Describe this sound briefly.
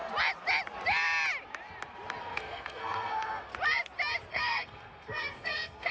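A person shouting a chant close to the microphone, short shouted syllables repeated in steady groups over and over, over the noise of a large arena crowd.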